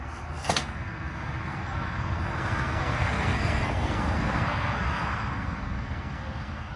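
Rushing noise of a passing vehicle that swells from about one and a half seconds in and fades near the end, with a sharp click just under half a second in.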